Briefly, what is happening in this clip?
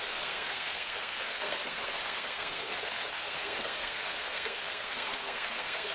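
Waterfall pouring down a rock face and splashing into a rocky pool: a steady, unbroken rush of water.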